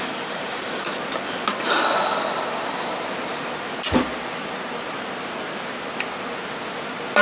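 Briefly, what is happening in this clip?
Foil and paper cupcake liners crinkling as they are pulled apart and pressed into a metal muffin pan, including a quick run of crinkles early on. A few sharp clanks of metal bakeware come through as the pan and the steel mixing bowl are handled.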